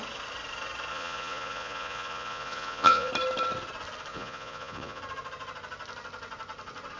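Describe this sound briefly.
An abrasive cut-off saw's motor and disc winding down, its whine slowly falling in pitch and fading.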